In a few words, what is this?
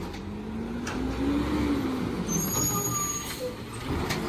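garbage truck engine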